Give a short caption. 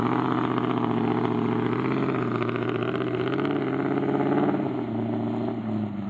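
A 1973 Ford F100's 390 FE V8 revving hard.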